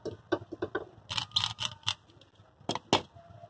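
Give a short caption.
Hard plastic toy fruit and vegetable pieces clicking and clacking as they are handled, pulled apart and set down: single sharp clicks mixed with short rapid crackly runs, in several groups with pauses between.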